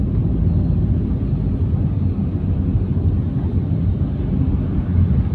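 Steady engine and road noise heard inside a moving car's cabin, a low rumble that runs on evenly.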